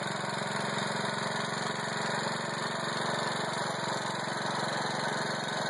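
1948 Baird Beaver garden tractor's small engine idling steadily.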